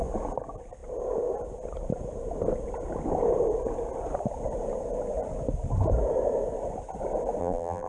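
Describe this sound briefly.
Muffled underwater sound picked up by a camera held below the surface while snorkelling.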